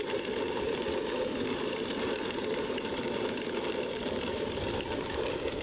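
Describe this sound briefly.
Electric drive motors and gearboxes of a 1/6 scale Armortek Tiger I RC tank whining steadily while its metal track links clatter over the sprockets, idlers and road wheels as it drives.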